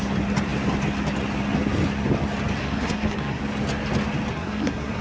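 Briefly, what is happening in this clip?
Vehicle engine and tyre noise heard from inside the cab while driving over desert ground: a steady drone with a low rumble and a few light clicks and rattles.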